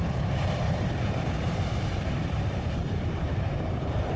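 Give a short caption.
Twin jet engines of a WestJet Boeing 737 at takeoff thrust, a loud steady roar.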